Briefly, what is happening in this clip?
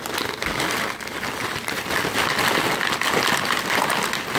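Ridged potato chips being crushed and ground up by hand: a steady crinkling, crunching crackle.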